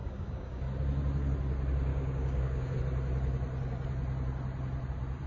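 An engine idling steadily: a low, even hum that firms up about a second in.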